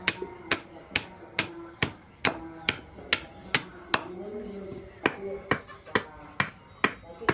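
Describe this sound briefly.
Small hand axe chopping into a wooden slat held upright on a wooden block.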